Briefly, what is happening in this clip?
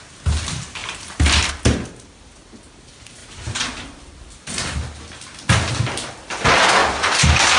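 Irregular soft thuds and scuffs of someone walking through bare, unfurnished rooms while handling a phone.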